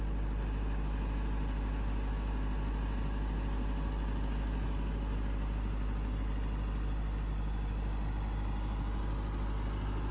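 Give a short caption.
John Deere diesel engine of a TSE cable puller running steadily and loudly.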